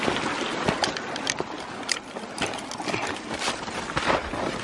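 Hiking boots crunching step by step through a thin layer of fresh snow and dry brush, with twigs snapping and scraping, over a steady rushing noise.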